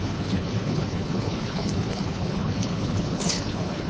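A four-month-old baby smacking her lips as she is spoon-fed baby food: a few small wet clicks, the loudest about three and a half seconds in, over a steady low hum.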